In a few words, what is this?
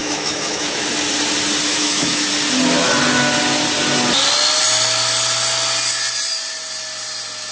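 circular saw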